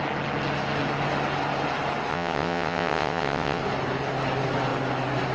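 Westland Sea King HU4 helicopter flying past, its turbine engines and rotors making a steady drone with a held low tone and a higher whine.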